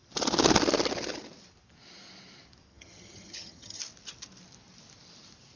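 A budgerigar's wings flapping in a loud flurry lasting about a second, followed by softer rustling.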